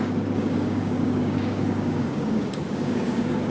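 Hoist FR 40/60 forklift's engine running steadily with a low hum.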